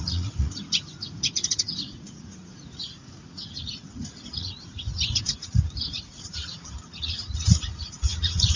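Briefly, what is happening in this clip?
Small birds chirping, many short high chirps repeating throughout.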